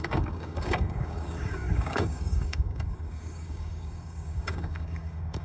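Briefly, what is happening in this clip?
Tailgate of a 1995 Audi S6 Avant estate being unlatched and lifted open: a few sharp latch clicks.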